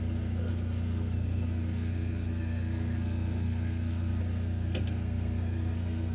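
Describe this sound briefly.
A steady low mechanical hum, even in level throughout.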